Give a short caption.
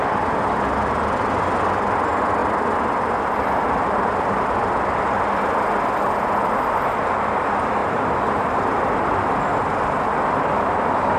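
Boeing 787-9 Dreamliner's jet engines heard from afar as the airliner climbs after takeoff.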